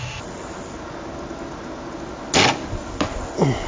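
A bow shot: a loud, sharp release about two and a half seconds in, then about half a second later a fainter crack as the arrow strikes a 3D deer target 40 yards away.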